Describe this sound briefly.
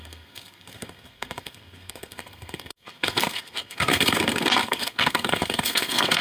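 Sheets of drawing paper and paper cutouts handled and rubbed by hand.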